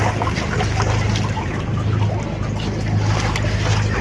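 Hands picking fish and debris out of a wet nylon fishing net, with light rustling and scattered small clicks, over a steady low hum.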